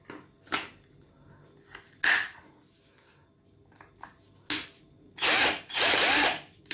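Cheap Chinese cordless drill-driver: a new replacement battery pack is pushed into the handle with a few clicks, the loudest about two seconds in, then the drill's motor is triggered in two short runs of about half a second each, speeding up and slowing down, as the new battery is tested and works.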